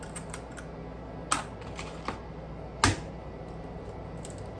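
Eggs being cracked by hand over a small ceramic dish: a few sharp taps and clicks of shell, the two loudest about one and a half and three seconds in.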